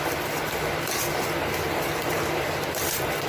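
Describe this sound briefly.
Butter melting and foaming in a hot stainless-steel kadhai, a steady bubbling hiss, the first stage of cooking it down into ghee.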